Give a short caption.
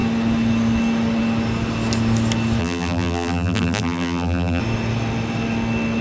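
A steady mechanical hum at one unchanging low pitch.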